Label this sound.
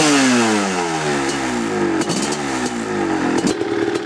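dirt bike engine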